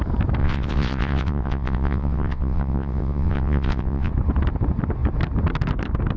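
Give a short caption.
Road noise and wind from a moving car: a steady low rumble, with frequent short crackles of wind buffeting the microphone.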